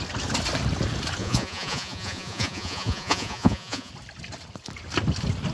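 Wind buffeting the microphone over the wash of the sea around a jangada, a wooden sailing raft, broken by scattered sharp clicks and knocks.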